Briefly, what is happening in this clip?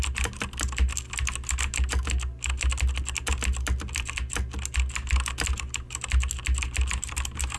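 Computer keyboard typing in several separate takes.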